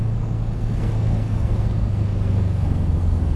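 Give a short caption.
Car engine and tyre noise heard from inside the cabin while driving, a steady low drone.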